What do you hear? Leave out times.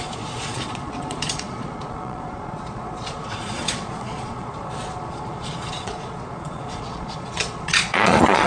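Metal engine parts clinking and clattering as the cylinder and head are handled on a small single-cylinder engine's crankcase.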